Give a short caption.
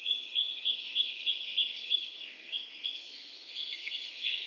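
A chorus of songbirds singing and calling over each other: rapid trills and runs of repeated chirps, with a few short lower calls now and then.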